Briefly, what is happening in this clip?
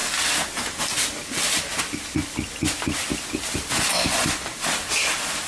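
Kittens playing in loose toilet paper.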